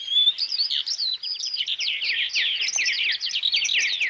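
Small birds chirping in a dense chorus, a continuous run of quick, overlapping high chirps that sweep downward in pitch.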